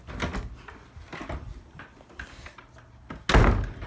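A single loud thud about three and a half seconds in, after a few quieter knocks and rustles.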